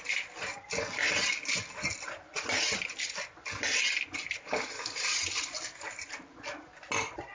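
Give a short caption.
A steel spoon scrapes and clinks against a pan in quick, irregular strokes as it mixes dry puffed rice with masala.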